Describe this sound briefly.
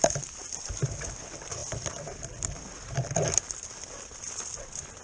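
Footsteps crunching through snow.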